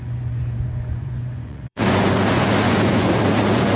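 The steady low drone of a big catamaran's outboard engines passing, heard from the shore. About two seconds in, a hard cut to the much louder rush of a boat running fast over open water: engine hum under heavy wind and water noise.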